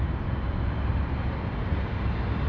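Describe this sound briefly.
Steady street traffic noise as an articulated electric tram approaches along the tracks.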